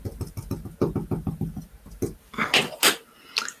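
Small felt ink pad tapped quickly and lightly against a clear acrylic stamp block, a run of faint ticks, then a few sharper knocks about three seconds in as the acrylic block is set down on the card.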